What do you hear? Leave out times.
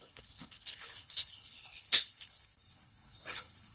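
Dry kindling sticks being snapped and chopped with a sickle: scattered sharp cracks and knocks.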